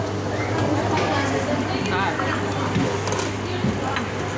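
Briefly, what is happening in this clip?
Background chatter over a steady low hum in a busy eatery.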